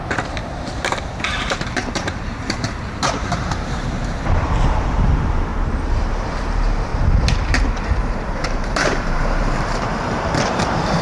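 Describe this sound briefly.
Skateboard wheels rolling on concrete, with repeated sharp clacks of the board popping and landing during tricks.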